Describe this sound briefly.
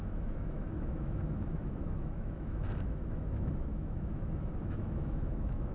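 A car driving along a highway: steady engine, tyre and wind noise, heaviest in the low end.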